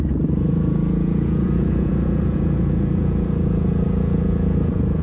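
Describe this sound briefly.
ATV engine running steadily under throttle as the quad rides along a dirt trail, heard from the rider's seat.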